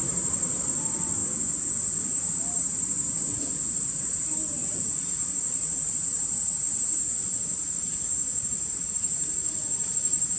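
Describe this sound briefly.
Steady, high-pitched drone of insects, one unbroken tone that neither rises nor falls.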